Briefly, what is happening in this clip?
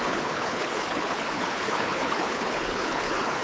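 Small mountain stream rushing over rocks: a steady rush of moving water.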